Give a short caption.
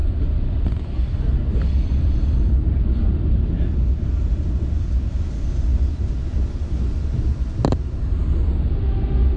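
Running noise of the Vande Bharat Express heard from inside a coach: a steady low rumble of wheels on rail.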